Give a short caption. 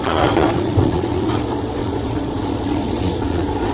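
Kitchen utensils knocking against a cooking pot, four sharp clinks.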